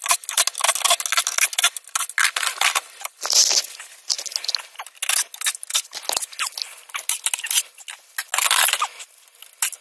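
Screwdriver working screws out of the steel case of a rack-mount network switch: a quick run of small metal clicks and scrapes, with a couple of louder scraping rustles about three and a half and eight and a half seconds in.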